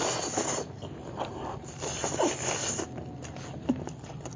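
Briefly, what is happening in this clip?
Two people eating spicy instant noodles with chopsticks: close mouth noises of slurping and chewing, with a few short sharp clicks.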